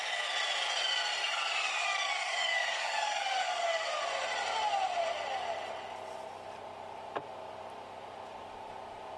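Electric sliding miter saw coasting down just after a cut through a small log: its motor and blade whine falls steadily in pitch and fades over about six seconds as the blade spins to a stop. A single sharp knock follows near the end.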